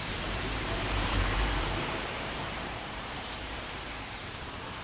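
Steady hiss of rain and traffic on a wet road, with a bus passing close by about a second in, its low rumble swelling and then fading.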